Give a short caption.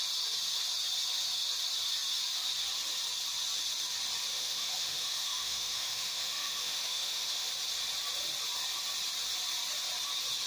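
Sawmill vertical band saw running as timber is fed through its blade: a steady, high-pitched hiss that barely changes.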